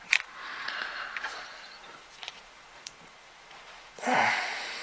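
Pliers clicking and scraping against the small pump's brass fitting as it is worked to pop a part off, with a sharp click about a third of a second in. A louder short burst of breathy noise comes near the end.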